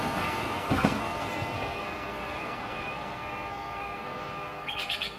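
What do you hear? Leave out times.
Alstom X'trapolis 100 electric train running away down the line.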